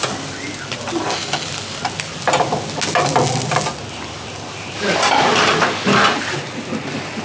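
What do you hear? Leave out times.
Skewers of lamb kebab sizzling over a charcoal grill, a steady hiss broken by sharp pops and crackles.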